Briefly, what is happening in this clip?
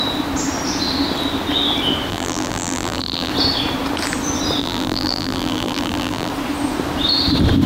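Several woodland songbirds chirping and trilling in short high phrases, over a steady low hum.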